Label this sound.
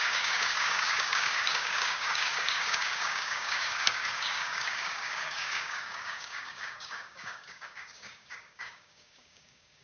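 audience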